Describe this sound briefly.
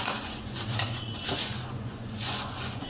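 Hand mixing buckwheat flour and grated potato into a dough in a plastic bowl: soft, irregular scraping and rubbing with light clicks, over a steady low hum.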